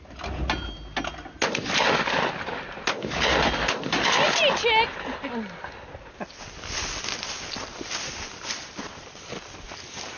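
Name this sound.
shotgun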